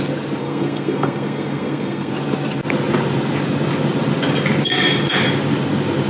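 A metal fork clinking against a ceramic plate during a meal, with a few light clicks and then a cluster of sharp, ringing clinks about five seconds in, over a steady low room hum.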